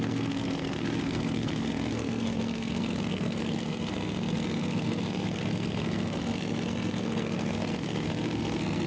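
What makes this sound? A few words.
dragster engine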